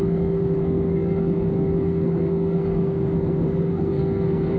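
Airbus A320 cabin noise on approach, heard inside the cabin: a loud, steady drone of engines and airflow, with two steady hums, one low and one higher, over a constant rush.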